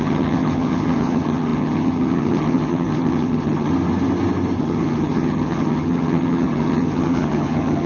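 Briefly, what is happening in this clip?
Engine of a Maxxi Bimo 102 rice combine harvester running steadily, without a break.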